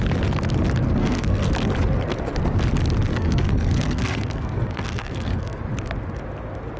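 Wind buffeting the microphone in a low, gusting rumble, with dense crackling like rain striking it; the crackle and overall level ease off about two-thirds of the way through.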